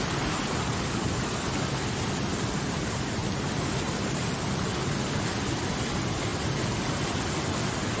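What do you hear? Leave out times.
Whitewater rapids of a mountain river rushing and churning over boulders: a steady, unbroken roar of water.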